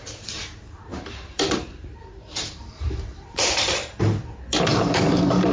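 Scattered clicks and knocks of small plastic and metal parts being handled at the bobbin area of a YOKO sewing/embroidery machine, as the bobbin and its cover are worked by hand.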